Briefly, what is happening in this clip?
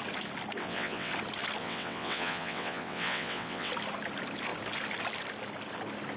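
Sea water splashing and lapping around kayaks in irregular small flicks, with wind on the microphone and a faint steady hum underneath.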